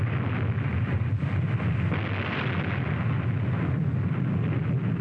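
Atomic bomb explosion: a steady, loud rumble that carries on without a break as the fireball rises.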